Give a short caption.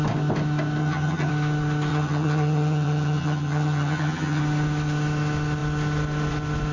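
Waste compactor container's motor running with a steady hum.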